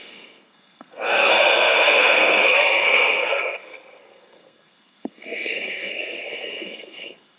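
A woman's slow, audible breaths close to the microphone while she holds a stretch: a long breath of about two and a half seconds, then a fainter, shorter one, with another beginning at the end.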